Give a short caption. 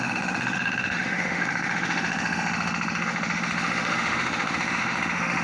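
Single-cylinder diesel engine of a two-wheel hand tractor plowing a flooded rice paddy, running steadily with a knocking chug. Its pitch shifts slightly a couple of times.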